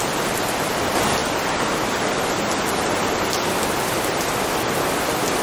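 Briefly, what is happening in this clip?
Steady rain, an even hiss with a few faint scattered drop ticks.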